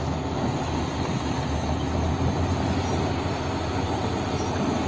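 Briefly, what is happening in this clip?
Hitachi crawler excavator travelling: its diesel engine runs steadily under the squeal and clatter of its steel tracks.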